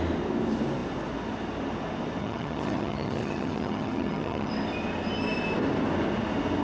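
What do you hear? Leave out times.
A London Underground 1972 Stock deep-tube train braking to a stop at a station platform.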